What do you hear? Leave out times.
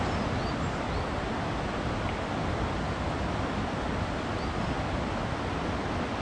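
Steady rushing of a flowing river, with a few faint, short high chirps over it.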